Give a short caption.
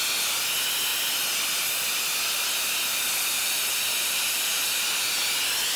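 Wet abrasive blasting nozzle of a TECHNIKOR wet blaster spraying water, compressed air and abrasive onto steel grating: a loud, steady hiss whose tone wavers as the nozzle moves.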